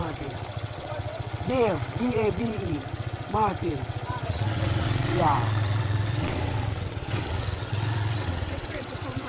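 Motorcycle engine idling, then running louder for about four seconds from halfway through as the bike pulls off slowly.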